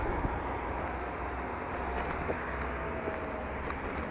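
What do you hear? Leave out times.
A motor vehicle passing close by.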